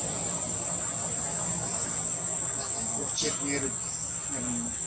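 Insects calling in the trees: a steady, unbroken high-pitched trill, with one sharp click about three and a half seconds in.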